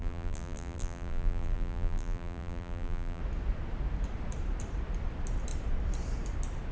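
Light, irregular clicks and taps of a stylus on a pen tablet as handwriting is added, over a steady low hum.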